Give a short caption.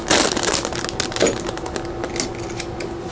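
Plastic packaging bag crinkling and crackling in irregular bursts as it is handled and worked open, over a faint steady hum.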